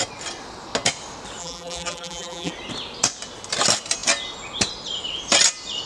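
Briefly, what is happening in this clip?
Spade digging into rocky soil.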